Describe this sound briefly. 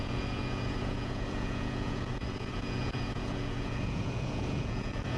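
Can-Am Outlander ATV's V-twin engine running steadily while riding.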